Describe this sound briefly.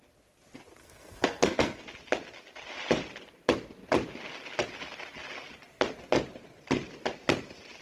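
Aerial firework shells bursting in quick succession.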